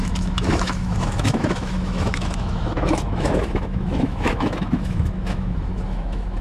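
Heavy equipment engine running steadily with a low hum, with scattered metal clanks and knocks.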